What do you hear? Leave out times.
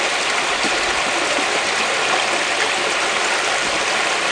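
Shallow river running over a riffle: a steady, even rush of flowing water.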